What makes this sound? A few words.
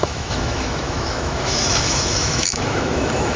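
fish splash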